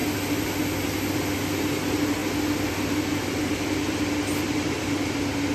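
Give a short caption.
New Jersey Transit commuter coaches rolling slowly past: a steady rumble with a low hum.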